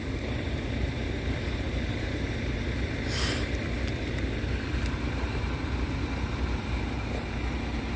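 A steady low rumble of background noise, with a brief soft hiss about three seconds in.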